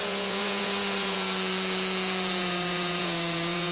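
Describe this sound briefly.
Two-stroke chainsaw at full throttle, ripping a log lengthwise in a chainsaw sawmill frame.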